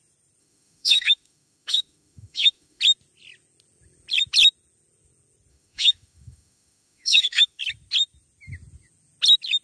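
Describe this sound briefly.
Javan myna calls: short, sharp notes given singly or in quick runs, with irregular pauses between them.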